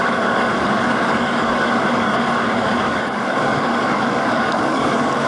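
Steady drone of jet aircraft in flight, engine and rushing-air noise with a faint low hum, holding even with no change in pitch.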